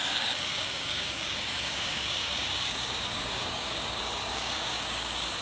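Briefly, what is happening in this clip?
Spray foam hissing steadily out of a hose-fed applicator gun as it fills the gap around a pipe.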